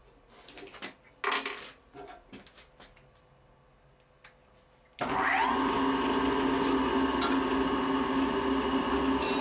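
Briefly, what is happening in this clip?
A few clicks and knocks of the grinder's sliding table being set.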